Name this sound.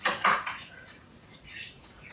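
spatula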